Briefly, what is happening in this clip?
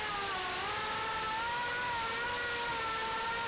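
Brushless motors and propellers of a 3-inch FPV quadcopter (1105 5500kV motors) whining, heard from the onboard camera.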